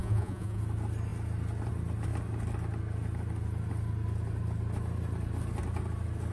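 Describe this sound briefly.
Polaris XP 1000 Crew side-by-side's twin-cylinder engine running steadily while the vehicle moves, heard from inside the cab as an even low drone.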